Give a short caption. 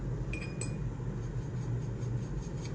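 A paintbrush clinking against a glass water cup.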